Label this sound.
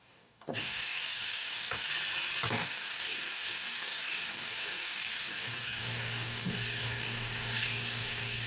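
water tap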